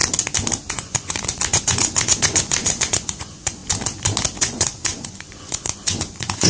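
A rake pick scrubbed rapidly in and out over the pin tumblers of an old six-pin Lockwood padlock, held under a tension wrench: a fast, dense run of light metallic clicks. Near the end comes a single louder snap as the lock gives and the shackle springs open.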